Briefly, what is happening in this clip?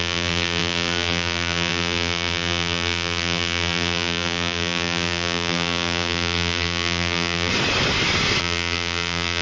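Horizontal band sawmill running and cutting through a large log: a steady, loud mechanical noise.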